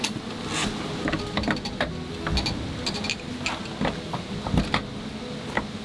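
Irregular clicks, taps and light knocks of gear being handled, several a second, over a steady low hiss.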